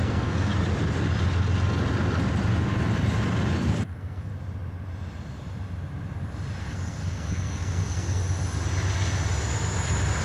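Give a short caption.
Double-stack intermodal freight train rolling past close by.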